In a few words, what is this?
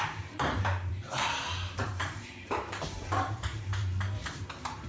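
ping-pong ball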